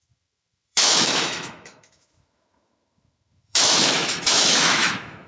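Three shots from a .223 AR-15-style rifle: a single shot, then a pause of nearly three seconds, then two quick shots less than a second apart. Each shot cracks loudly and rings out for about a second.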